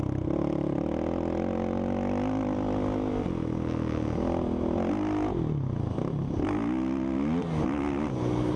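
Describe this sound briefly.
A 450cc four-stroke sport quad engine under hard riding, its pitch rising and falling again and again as the throttle is opened and closed.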